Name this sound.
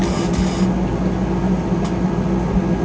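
plastic packaging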